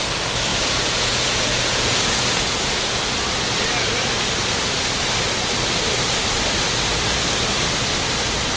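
Steady rush of whitewater rapids, the river pouring over a standing wave.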